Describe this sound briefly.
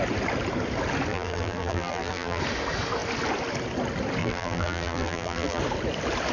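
Outdoor wind blowing across the microphone, with the faint wash of small waves at the water's edge.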